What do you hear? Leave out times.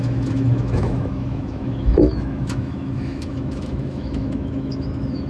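Hands working wires and connectors inside a vending machine's metal cabinet: small clicks and rustles.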